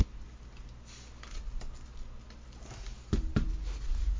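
Trading cards and card packs being handled on a table: a few soft taps and clicks, over a low steady hum.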